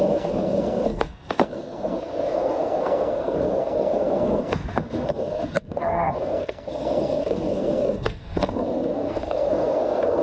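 Skateboard wheels rolling over rough asphalt, a steady gritty rumble, while the rider pushes along. A handful of sharp clacks are scattered through it.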